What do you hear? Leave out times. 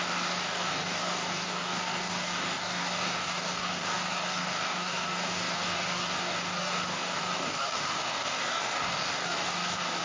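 Small single-cylinder diesel engine running steadily at a constant speed, driving a coconut-frond shredder while fronds are fed in.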